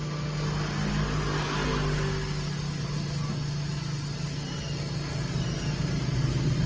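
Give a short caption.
A motor running steadily with a low hum.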